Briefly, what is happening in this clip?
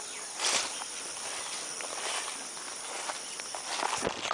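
Footsteps through grass and brush on a dirt path, over a steady high-pitched insect drone.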